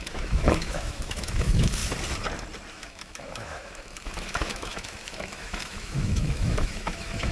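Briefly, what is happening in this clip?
Mountain bike descending a rough downhill trail: tyres rumbling over dirt and rocks, with irregular knocks and rattles and surges of louder noise.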